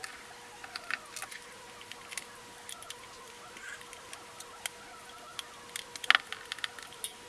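Scattered small clicks and taps of a screwdriver and fingers working on a hair dryer's plastic motor housing and wiring, with one louder click about six seconds in, over a faint steady hum.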